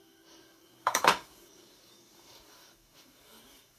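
Hand tools being handled: a brief clatter of a few quick knocks about a second in, against a quiet small room.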